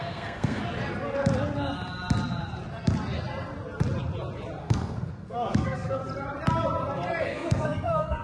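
A basketball being dribbled on a hard gym floor, bouncing a little more than once a second, each bounce echoing in the large hall. Players' voices call out over the bounces.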